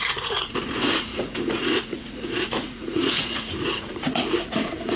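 Pringles crisps being crunched and chewed in the mouth: irregular crackly crunching, with a couple of sharper crunches near the end.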